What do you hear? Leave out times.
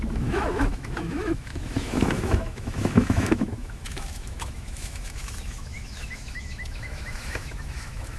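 Open-air ambience on a fishing boat.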